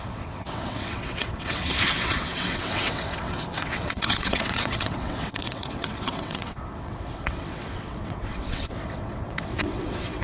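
Birch bark being peeled apart into thin papery layers by hand, a dry crackling and tearing that is busiest in the middle, with one sharp click about two-thirds of the way through.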